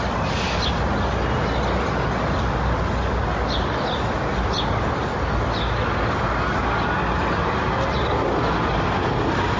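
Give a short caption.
Outdoor city-park ambience.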